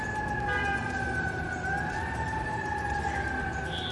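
An emergency vehicle siren holding one long tone that rises slightly about two seconds in and then slowly falls, over low street noise.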